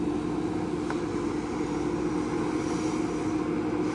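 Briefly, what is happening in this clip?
JCB 3DX backhoe loader's diesel engine running steadily under hydraulic load while the backhoe digs soil and swings it into a dump truck, a constant drone whose pitch rises and dips slightly as the arm works.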